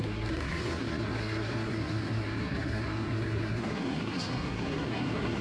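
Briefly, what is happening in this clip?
Massey Ferguson tractor's diesel engine running hard under load as it pulls a fully loaded trolley. A backhoe loader's diesel engine runs alongside it.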